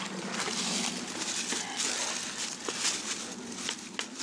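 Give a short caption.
Rustling in dry leaves.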